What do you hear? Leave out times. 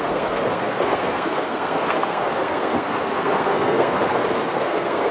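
Steady rushing of flowing water, an even hiss with no distinct strokes.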